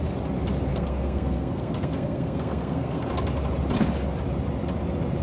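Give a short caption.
Scania CN94UB Omnicity single-deck bus's rear-mounted diesel engine running under way, heard from inside the saloon as a steady low drone that grows stronger and weaker several times. A few short knocks and rattles come from the bus body.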